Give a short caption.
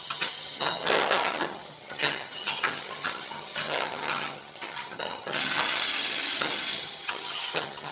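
Automated assembly and leak-test machine running: long stretches of air hissing, with many sharp clicks and clunks of moving tooling.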